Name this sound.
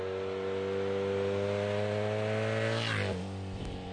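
motorcycle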